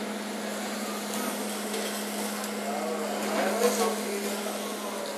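Steady hiss of food sizzling on a teppan griddle with the exhaust hood running, over a constant low hum. Faint voices and a short clink come through about three and a half seconds in.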